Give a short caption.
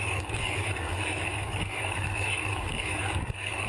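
Steady road rumble and vibration from a bicycle in motion, picked up by a GoPro clamped to the seatpost, with frequent small knocks as the bike rolls over bumps in the road.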